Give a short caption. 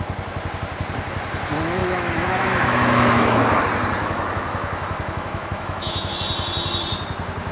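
Road traffic: motorcycles and cars passing one after another, each pass-by swelling and fading over a steady engine hum.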